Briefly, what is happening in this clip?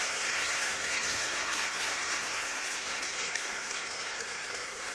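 Crowd applause: dense clapping that slowly fades out.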